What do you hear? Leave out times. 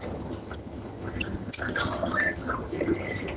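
Scattered light clicks and jingling from a handheld phone and bag being carried, with faint voices in the background.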